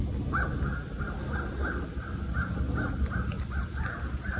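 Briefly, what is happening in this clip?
A bird calling faintly.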